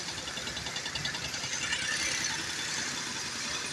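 Steady low rumble of vehicle engines close by, from a tractor hauling a loaded trolley and a truck on the bridge road.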